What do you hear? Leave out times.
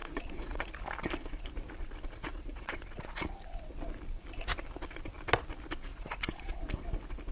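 Close-miked eating sounds: a person chewing food, with many irregular mouth clicks.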